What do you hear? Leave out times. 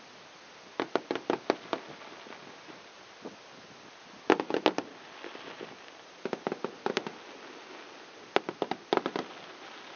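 Fireworks shells bursting.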